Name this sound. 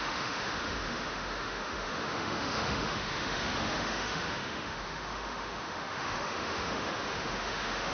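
ocean surf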